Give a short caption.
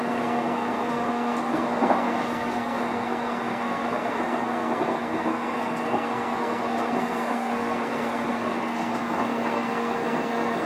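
Running noise inside a JR East E531 series electric train's motor car (MoHa E530) at steady speed: a constant rumble of wheels on rail with a steady hum.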